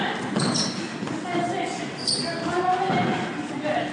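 Sneakers squeaking and feet moving on a hardwood squash court floor, faint, with a couple of sharper squeaks about three quarters of a second in and a little past two seconds.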